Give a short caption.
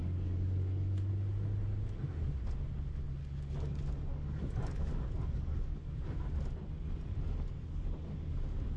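Peugeot 205 XS's 1.4-litre carburetted four-cylinder engine heard from inside the cabin.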